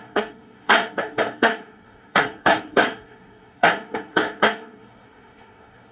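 Small mallet tapping the steering tower of a Cub Cadet garden pulling tractor to line it up with its bolt holes: quick, ringing blows in bursts of three or four, about four bursts, stopping about four and a half seconds in.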